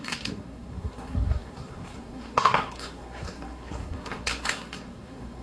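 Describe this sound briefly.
Irregular sharp clicks and clinks, like dry pet food and bowls knocking against ceramic, as cats eat and move about on a wooden floor, over a faint steady hum.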